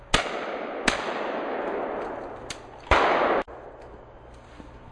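Shotgun shots at clay targets, each echoing off through the trees: two about three-quarters of a second apart near the start, then another loud one about three seconds in that cuts off abruptly.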